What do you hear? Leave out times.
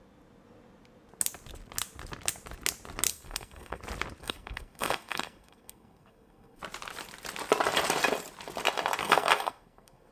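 Plastic frozen-food packaging bags crinkling and rustling as they are handled and opened, in three long bouts with quieter pauses between them.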